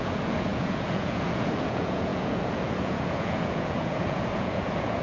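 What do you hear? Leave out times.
Boeing jetfoil running foilborne at speed: the steady whine of its gas turbines over the rush of its waterjet spray.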